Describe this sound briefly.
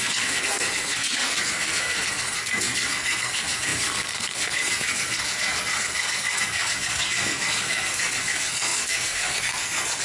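A puppy chewing and pawing a fabric fish toy: scratchy rubbing and rustling with many scattered clicks.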